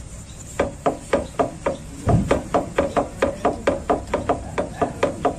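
Quick metallic clicks, about four a second and evenly spaced, starting about half a second in. They come from a hand tool working inside the VW Beetle's rear axle bearing housing to free the retaining clip over a bearing suspected of breaking up.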